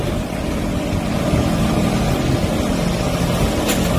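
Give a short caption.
Steady low engine drone of a magnetic-type drill rod carrier's hydraulic drive as its magnetic lifting arm moves.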